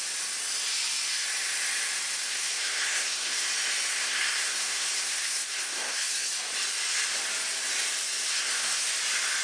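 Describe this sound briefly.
Harbor Freight plasma cutter torch cutting through a steel 6-inch I-beam: a steady, loud hiss of the air-driven arc that does not let up.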